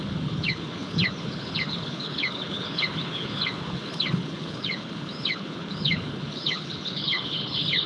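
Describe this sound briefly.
Golden eagle chick giving repeated food-begging calls.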